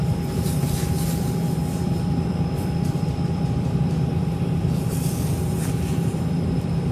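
Steady low mechanical hum with a thin constant whine above it, and a few faint scratchy brushing sounds of a comb and hand moving through a dog's thick fur.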